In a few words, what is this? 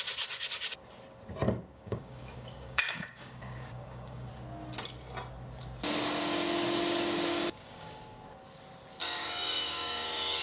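power saw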